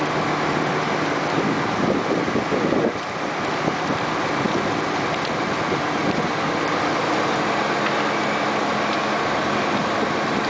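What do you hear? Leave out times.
A fire engine's motor and pump run with a steady low drone under a loud, continuous rushing hiss.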